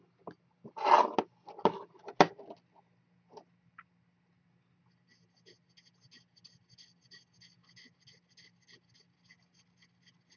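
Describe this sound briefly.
A small fine-grit (3000) sanding stone rubbed in quick short strokes over lacquer on the chipped rim of a porcelain bowl: a light, rhythmic scratching that comes in spells.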